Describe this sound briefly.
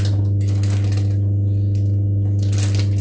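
A few short rustles of hair and clothing as a braid is tied off with a hair elastic, over a steady low hum.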